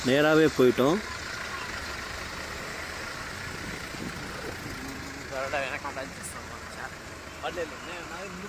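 Steady road-traffic noise heard from a vehicle moving slowly in traffic: a low engine rumble with a hiss of tyres and air.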